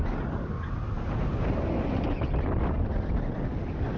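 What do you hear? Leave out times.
Wind buffeting the camera microphone at downhill longboarding speed, over the steady roar of skateboard wheels rolling on asphalt.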